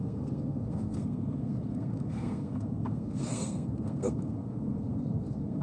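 Steady low rumble of engine and airflow noise inside the cabin of an Airbus A330-300 on approach, recorded loud and distorted. Two brief hissing sounds come about two and a half and three and a half seconds in, followed by a sharp click.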